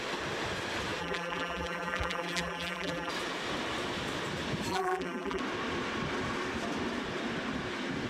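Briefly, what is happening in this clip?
Train running along the track, heard from the carriage at an open window: steady rolling and wheel noise with the clatter of rail joints.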